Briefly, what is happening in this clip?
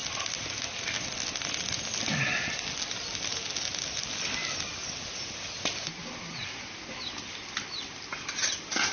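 Curry boiling hard in a pan over a wood fire, bubbling and frothing.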